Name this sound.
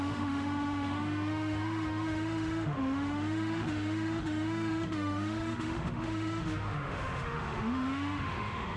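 drift car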